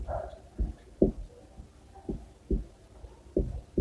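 Marker writing on a whiteboard: a series of short, soft low thumps, about eight at irregular intervals, as the pen tip strikes and presses on the board with each stroke.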